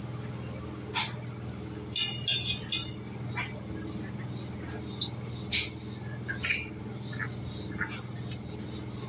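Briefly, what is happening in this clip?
Crickets chirring in one steady, high-pitched drone, with a few short clicks and rustles from the bonsai's branches being handled.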